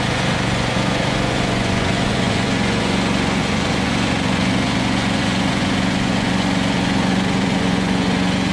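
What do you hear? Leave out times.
Portable band sawmill (Range Road RR5029) running, its engine under steady load while the band blade cuts lengthwise through a log.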